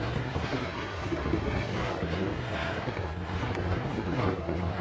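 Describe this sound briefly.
Loaded freight train's hopper wagons rolling past: a loud, steady rumble of steel wheels on rail with repeated clacks of the wheels over the track.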